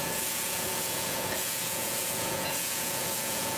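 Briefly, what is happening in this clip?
Stainless-steel drum roasting machine running, its rotating drum tumbling sesame seeds with a steady hiss over a steady whine from the drive.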